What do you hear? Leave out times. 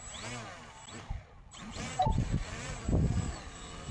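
Electric motor and propeller of a small RC model plane run up on the throttle: the pitch rises and falls a few times.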